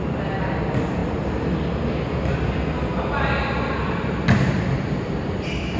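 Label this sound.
volleyball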